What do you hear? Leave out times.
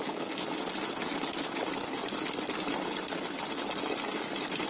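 Rainwater dripping fast and hard: a dense, steady patter of many small drops, with fine ticks of individual drops throughout.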